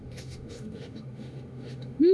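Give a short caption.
Close-up eating sounds of fried rice vermicelli eaten by hand: wet mouth clicks and chewing, with scattered sharp clicks of fingers picking at the noodles on the tray.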